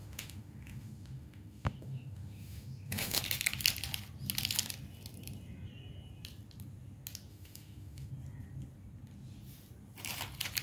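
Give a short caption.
Crinkly plastic snack wrappers rustling and crackling as they are picked up and handled, in about five separate bursts over a faint steady low hum.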